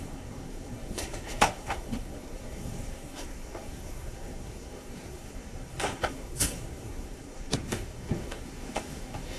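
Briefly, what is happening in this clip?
Irregular clatter and knocks of a plastic cafeteria tray being slid along a metal tray rail and loaded with a spoon, a juice carton and ceramic side-dish bowls.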